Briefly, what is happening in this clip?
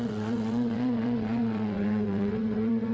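Snowmobile engine running hard at high, wavering revs, heard from on board the sled.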